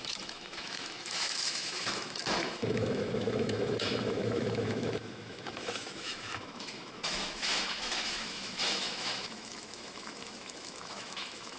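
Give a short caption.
Water poured from a bottle into a plastic electric kettle.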